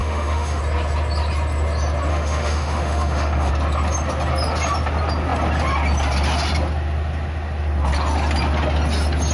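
Komatsu D31P crawler bulldozer's diesel engine running with its steel tracks clattering as it pushes rock and soil. The sound dips briefly about six and a half seconds in, then comes back louder.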